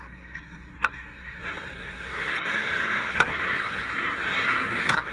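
A fire hose stream spraying water, a steady rushing hiss that builds about two seconds in, with three sharp knocks, the last the loudest.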